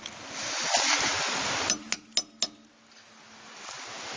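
Hammer striking a flathead screwdriver to tap a trailer hub's dust cap back into place over the freshly greased axle bearing: four quick metallic taps about two seconds in. A rustling noise comes before the taps and again near the end.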